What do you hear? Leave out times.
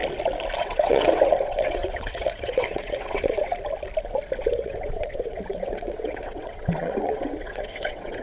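Muffled underwater sound heard through a GoPro's waterproof housing.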